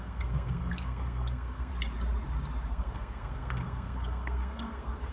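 A person chewing dried danggit fish, with scattered small crisp clicks as it is bitten and chewed.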